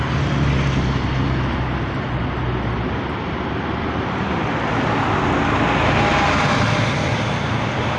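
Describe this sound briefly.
Road traffic passing close by: cars and heavy diesel vehicles, including an articulated lorry, go by one after another, each swelling and fading with tyre noise and engine sound.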